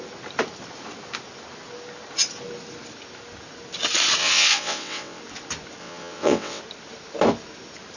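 Paper drawings rustling as they are shuffled on the bench, with a few light clicks of handled tools, then two sharp knocks a second apart as pieces of steel stock and a steel rule are set down on the workbench mat.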